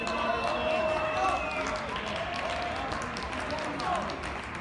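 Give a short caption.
Many voices of spectators and coaches talking and calling out over one another in a large, echoing sports hall during a grappling match.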